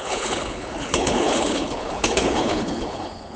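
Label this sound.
train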